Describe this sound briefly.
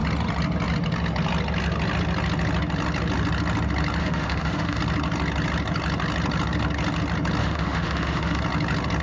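1971–73 Ford Mustang engine idling steadily, heard at its twin exhaust tailpipes as an even, unchanging low rumble.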